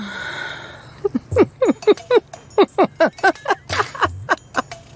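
A long breathy exhale, then a run of laughter in quick short bursts, each falling in pitch.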